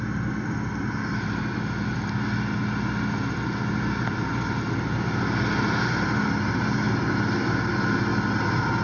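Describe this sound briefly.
Diesel engine of a Liugong motor grader running steadily under load while it spreads gravel, with a high whine over the engine note.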